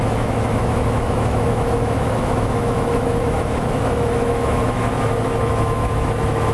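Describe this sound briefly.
Interior drone of a 2006 New Flyer D40LF transit bus under way: its Cummins ISL inline-six diesel and ZF six-speed automatic transmission running steadily, with road and rattle noise in the passenger cabin. A faint whine sits above the low engine drone throughout.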